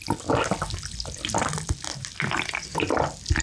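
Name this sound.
pouring water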